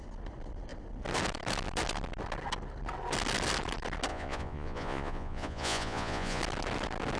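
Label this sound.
vehicle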